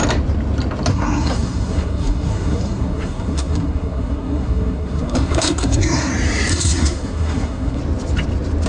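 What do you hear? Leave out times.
Gloved hands working on plastic ABS drain fittings under a sink: scattered clicks and knocks with short scraping, rustling passages, over a steady low hum.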